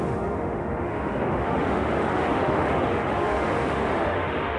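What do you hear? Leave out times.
Wind-driven forest fire: a loud, steady low rushing noise of wind and flames.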